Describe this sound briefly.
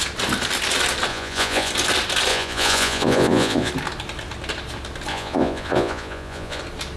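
Plastic bag crinkling and rustling as a new mechanical fuel pump is unwrapped by hand, with a few sharper knocks of the part and its cardboard box against the workbench.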